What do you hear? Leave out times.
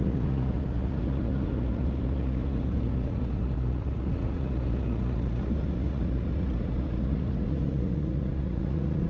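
BMW R1250GS boxer-twin engine under way through an SC-Project SC1-R GT aftermarket exhaust, running at fairly steady revs with small rises and falls.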